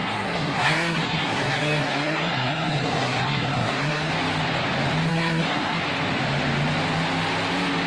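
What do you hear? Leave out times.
Monster truck engine revving hard and easing off again and again as the truck runs across the dirt, loud throughout.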